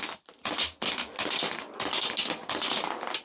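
Battle B-Daman toy shooter firing glass marbles, followed by a rapid run of sharp clicks and clatter for about three and a half seconds as the marbles hit plastic bricks and rails and bounce and roll on a plastic tray.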